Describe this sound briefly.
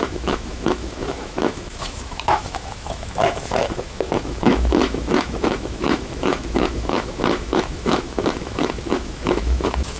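Close-up crunching of chunks of white chalk being bitten and chewed.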